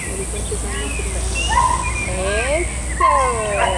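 A dog baying in several short calls, each sliding down in pitch, the loudest about three seconds in.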